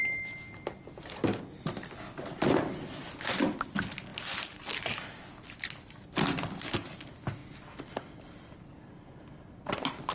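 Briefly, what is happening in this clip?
A cardboard box being handled and unpacked: cardboard and packing rustling and crinkling, with many scattered thumps and knocks.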